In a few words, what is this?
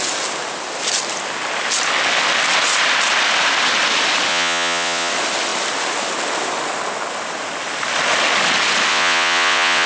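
sea waves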